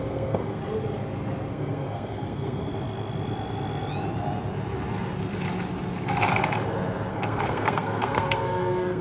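Bamix immersion blender with its aerator disc running steadily in cold skim milk, whipping it into froth; it grows louder from about six seconds in.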